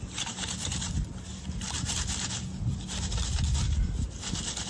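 Thick-steel twig stove being rubbed and twisted against sand, an irregular gritty scraping and crunching of grains on the metal as it is scoured clean of fire residue.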